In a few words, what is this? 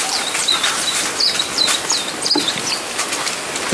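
bird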